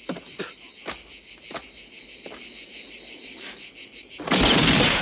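Insects chirping in a steady, fast pulsing drone, with a few faint knocks under it. About four and a half seconds in, a sudden loud rush of noise covers it.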